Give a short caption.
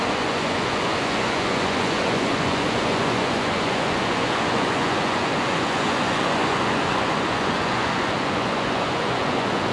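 Steady rushing noise of ocean surf breaking on a beach.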